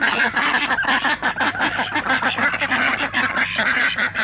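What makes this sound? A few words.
duck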